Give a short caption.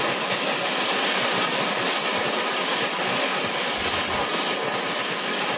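MagneGas torch flame hissing steadily as it plays on a piece of tungsten.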